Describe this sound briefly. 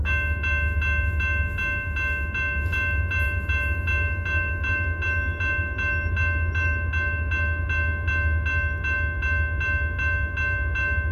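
A low steady rumble.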